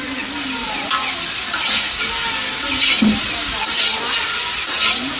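Sliced greens sizzling in a metal wok, with a metal spatula stirring and scraping against the pan. A steady sizzle throughout, and from about a second in several sharp scrapes.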